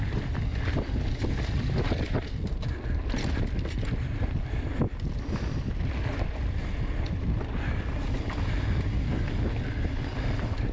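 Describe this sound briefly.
Wind rushing over the microphone and tyres rolling on a dirt forest trail as a mountain bike is ridden along it, with frequent short knocks and rattles from the bike over bumps.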